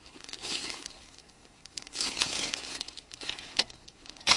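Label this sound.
plastic packaging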